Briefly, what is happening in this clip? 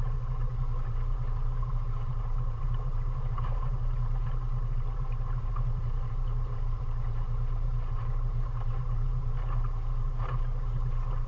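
A 20 hp Mariner outboard motor running steadily under way, a constant low drone that stays at the same pitch and level throughout.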